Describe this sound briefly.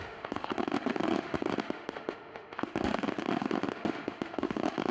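Aerial fireworks bursting overhead.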